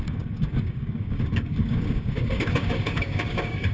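Wind buffeting the wrist-mounted camera's microphone over the rumble and rattle of a steel roller coaster train running along its track, with sharp knocks throughout. The noise grows brighter and fuller from about halfway through.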